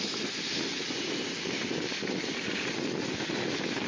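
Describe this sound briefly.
Four turbofan engines of a Boeing C-135-series jet at takeoff power as it lifts off and climbs away: a steady rushing roar, mixed with wind buffeting the microphone.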